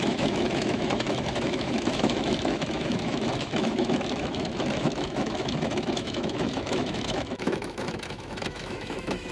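Heavy rain pelting a car's roof and windshield, heard from inside the car as a dense, steady patter of countless drops.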